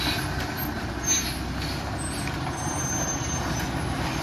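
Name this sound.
truck engine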